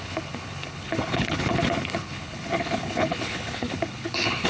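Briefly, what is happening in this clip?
Rustling and crackling of leaves and undergrowth as someone moves through dense vegetation.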